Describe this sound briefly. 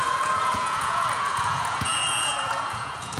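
Volleyballs hitting hands and thudding on a hardwood court at irregular intervals, under a steady hubbub of voices that echoes in a large hall, with a few brief high squeaks.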